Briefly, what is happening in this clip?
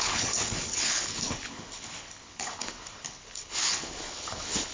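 A Doberman playing with a rope toy.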